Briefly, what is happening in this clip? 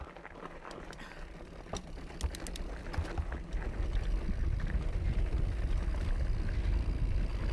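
Specialized Rhyme FSR plus-tyre mountain bike riding over a rocky dirt and gravel trail: wind buffets the handlebar-mounted microphone in a heavy rumble, while the tyres crunch over stones and the bike clicks and clatters.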